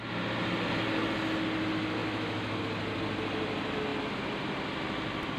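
Amphibious truck's engine running steadily while driving, heard from inside the cab as a loud, even drone.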